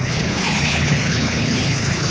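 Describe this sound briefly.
Road traffic going past on a wet road.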